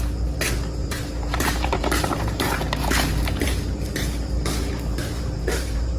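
Handling noise from a cardboard firework cake box being tilted and turned on concrete: scattered light scuffs, taps and rustles over a steady low hum.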